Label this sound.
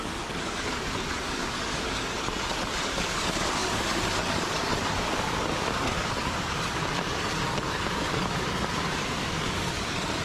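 rain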